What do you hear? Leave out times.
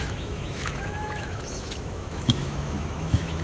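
Birds calling outdoors.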